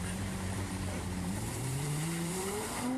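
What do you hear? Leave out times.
Lexus LFA's 4.8-litre V10 at high revs.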